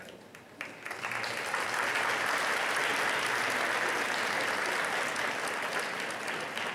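Audience applauding: a few scattered claps about half a second in swell into dense, steady applause that starts to die away near the end.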